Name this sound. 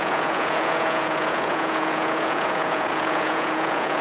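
RC plane motor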